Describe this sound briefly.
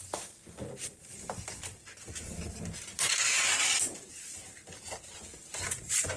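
Stiff sheets of Bristol drawing paper from a glue-bound pad being handled on a table: taps and light knocks.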